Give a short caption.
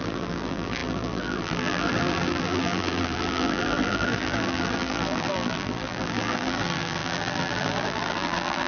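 A Lada VAZ-2110 sedan's engine revving up and pulling away over a gravel verge, its pitch climbing in several steps as it accelerates through the gears, with tyre and road noise. It grows quieter as the car moves off.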